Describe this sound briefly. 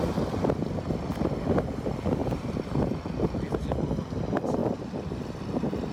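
Wind buffeting a phone microphone outdoors.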